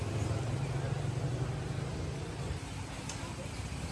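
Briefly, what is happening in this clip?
Busy street ambience: a steady rumble of road traffic with people's voices in the background.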